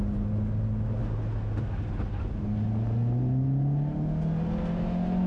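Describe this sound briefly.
A 2005 Lotus Elise's engine heard from inside the cabin while it is driven hard on an autocross course. The engine holds a steady high pitch for over half the run.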